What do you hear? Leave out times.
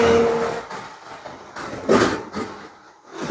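BRM 1/24 scale NSU TT slot car lapping the track and sweeping past several times. Each pass is a rush of tyre and guide noise with a small electric motor whine that dips slightly in pitch, and there are short lulls between passes.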